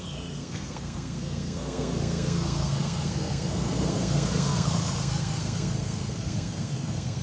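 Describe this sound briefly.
Road traffic.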